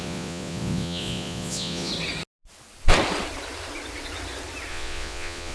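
A few faint bird calls over a quiet open-air background. About halfway through, the sound cuts out for a moment, then comes back as a much louder, even outdoor noise that slowly fades.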